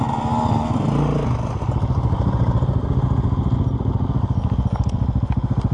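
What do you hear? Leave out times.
Off-road trail motorcycle engine heard from a camera mounted on the bike, running and revving up and down as it is ridden over rough stony and grassy track.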